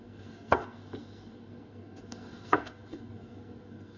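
Brioche dough being cut and handled on a wooden worktop: two sharp knocks about two seconds apart, each followed by a lighter tap.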